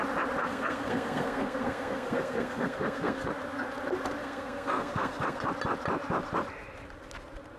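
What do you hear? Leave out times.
Agitated honey bees buzzing around an open hive in a steady hum, the sound of a hive acting queenless and defensive.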